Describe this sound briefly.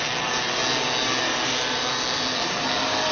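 A pack of modified 50cc racing scooters at high revs, many small engines buzzing over one another, their pitches rising and falling as the riders accelerate and ease off through the corner.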